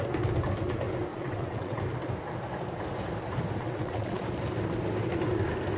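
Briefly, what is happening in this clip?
Model railway train of two Pacific steam locomotives hauling passenger coaches along the track: a steady whirr of the motors and wheels with light clicking over the rail joints.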